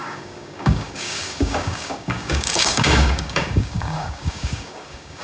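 Knocks of footsteps and an interior door being pushed open and swinging, with a brief loud scraping rustle about two and a half seconds in.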